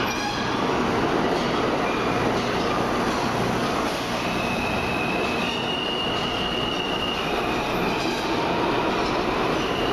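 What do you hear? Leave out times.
New York City subway train of R160A and R160B cars rolling through an underground station without stopping: a steady rumble of wheels on rail, with a high squeal that holds and jumps between two close pitches.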